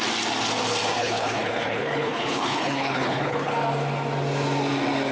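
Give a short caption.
Racing trucks' diesel engines heard on the circuit, a steady engine drone whose higher notes slide slowly down in pitch as the trucks pass.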